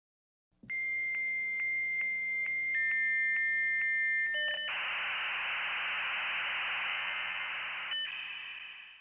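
Dial-up modem handshake. A high steady answer tone broken by a click about every half second, a second lower tone joins, then a few seconds of loud hissing scrambled-data noise. It breaks into tones again near the end and then stops.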